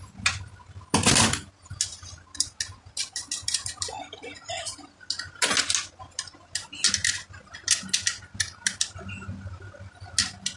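Irregular small metal clicks and taps from a wrench and the parts of a car alternator being tightened and handled during reassembly, with one louder knock about a second in.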